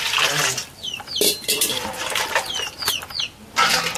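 Water poured from a steel pot splashes into a steel bowl, then stops. About one and a half seconds in, a steel pot clanks. A bird gives a few short descending chirps, and near the end hands splash in the water, washing fish in the steel bowl.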